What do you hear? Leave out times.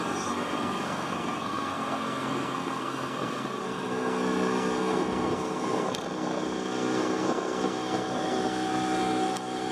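Small tiller-steered outboard motor running as it pushes a small aluminium boat across the lake, with wind and water noise.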